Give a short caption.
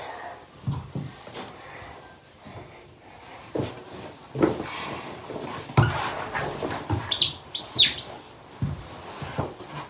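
Cloth rustling with scattered knocks and thumps as a pile of hats and hoodies is handled in an empty bathtub.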